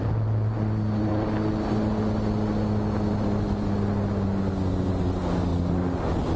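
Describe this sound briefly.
Electric motor and propeller of an RC Timber model airplane, heard from on board, running with a steady pitched drone over heavy wind rush on the microphone.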